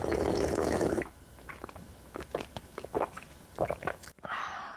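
Close-up eating sounds of naengmyeon: a loud slurp lasting about a second at the start, then scattered chewing clicks, and a second, softer slurp near the end.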